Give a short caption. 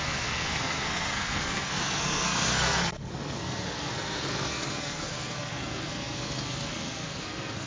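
Road traffic passing: engines and tyre noise.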